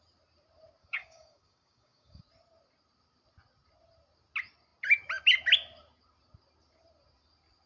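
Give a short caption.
Caged decoy bulbul singing.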